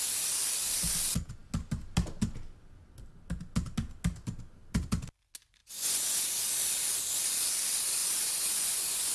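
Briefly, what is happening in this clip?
Spells of steady hiss that start and stop abruptly, alternating with two stretches of rapid, irregular light clicking.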